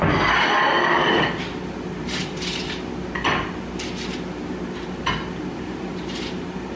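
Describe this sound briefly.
Kitchen clatter.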